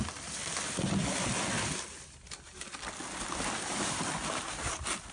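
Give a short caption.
A paper bag of dry Quikrete concrete mix being cut and emptied into a wheelbarrow: paper rustling, the powdery mix hissing out with a couple of heavy thuds as hardened lumps drop in. Later the lumps are crushed and scraped with a hand tool.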